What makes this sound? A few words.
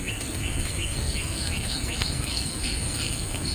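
bird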